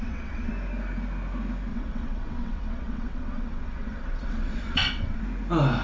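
Steady low room hum with a single sharp click about four and a half seconds in, followed just before the end by a short voiced sound from the man, falling in pitch.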